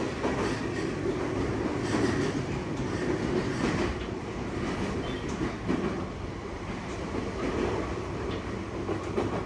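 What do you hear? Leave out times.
Running noise heard inside an E235-1000 series electric train car: a steady rumble of wheels on rails, with scattered clacks over the rail joints.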